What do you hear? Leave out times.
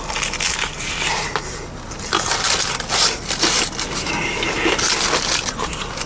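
Close-up mouth sounds of eating crispy fried chicken: repeated crunching bites and chewing with many sharp crackles, and mouth smacking.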